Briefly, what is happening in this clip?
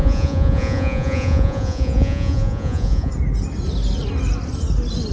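Honeybees buzzing as they fly low over pond water.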